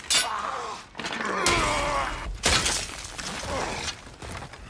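Stone masonry breaking and crashing down in a series of heavy impacts, with pitched groaning sounds that fall in pitch between the crashes.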